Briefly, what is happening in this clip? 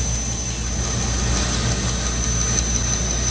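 Grizzly band saw running steadily, its motor giving an even hum with a few fixed high tones, while a thin strip of wood is fed through the blade.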